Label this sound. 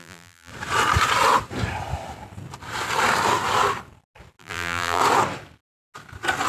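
trowel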